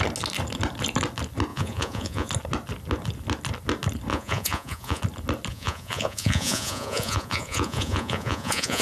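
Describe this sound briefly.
Close-miked chewing of steamed sailfin sandfish roe: a dense, rapid run of crunchy clicks and pops as the firm eggs are bitten and chewed.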